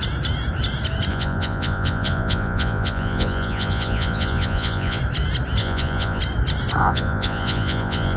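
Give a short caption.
Woodpecker nestlings calling from the nest tree: continuous fast, high-pitched chattering chirps that pause briefly a few times.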